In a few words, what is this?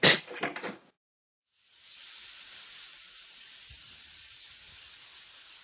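falling object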